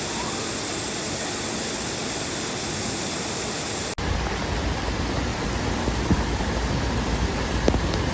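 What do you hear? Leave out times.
Heavy water pouring from a station ceiling onto stairs and a flooded platform, a steady rushing splash.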